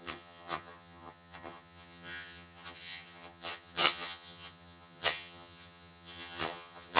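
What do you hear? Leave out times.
Scattered sharp metallic clicks and knocks as a dirt bike's suspension linkage parts and bolts are handled and fitted.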